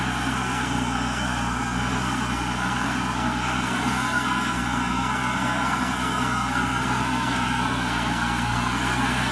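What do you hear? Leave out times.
JCB 3DX backhoe loader's diesel engine running steadily under load while it pushes soil with its front bucket.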